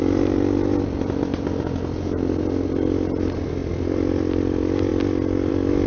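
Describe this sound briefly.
Trail motorcycle engine running steadily under way on a dirt road. Its note briefly drops and picks up again several times.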